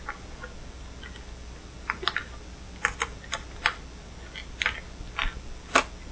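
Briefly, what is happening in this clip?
Black plastic wrapping being cut with a knife and pulled apart.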